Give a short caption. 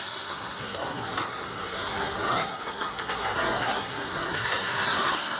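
Hockey rink sounds: skate blades scraping and carving the ice in a continuous hiss, with a few sharp clacks of puck on stick or boards.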